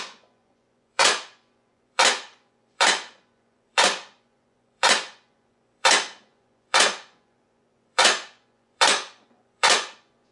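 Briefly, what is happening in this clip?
Umarex Steel Force CO2 BB rifle fired semi-automatically, about thirty sharp single shots.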